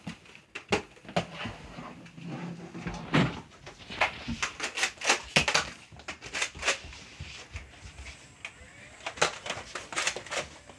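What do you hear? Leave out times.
Irregular clicks and knocks, some in quick clusters, over a faint hiss.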